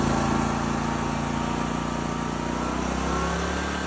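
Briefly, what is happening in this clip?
Go-Devil mud motor idling with a fast ticking run.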